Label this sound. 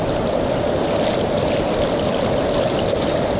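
river rapid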